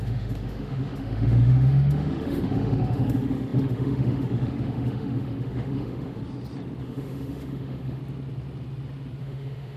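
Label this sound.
car engine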